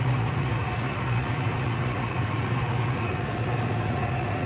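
Electric stand mixer running at a steady slow speed, its motor giving an even low hum as the beater turns through cake batter in a stainless-steel bowl.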